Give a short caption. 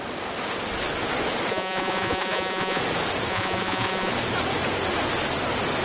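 Fountain jets splashing into the basin, a steady rushing hiss of falling water, with faint voices of passers-by mixed in.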